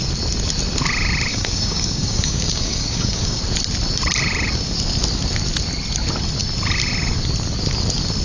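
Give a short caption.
Campfire burning, with scattered crackles and pops over a low steady rumble.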